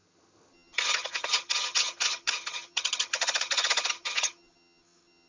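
Kitchen knife dicing a cucumber on a plastic cutting board: a quick run of sharp chopping knocks, with a short break in the middle, stopping a little before the end.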